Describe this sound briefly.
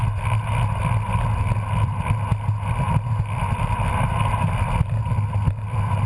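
Steady wind rush over the microphone of a camera on a bicycle moving at about 22 mph, with road noise beneath it.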